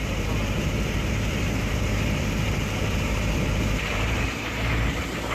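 A boat's engine running steadily, a low continuous drone under the passing water.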